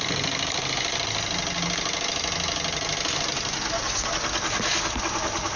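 Washing machine running: a steady motor hum over churning sudsy wash water, with a sharp click about four and a half seconds in.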